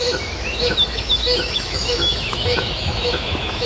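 Wild songbirds chirping and singing in woodland, with several high, quick whistles, while a short low call repeats about twice a second.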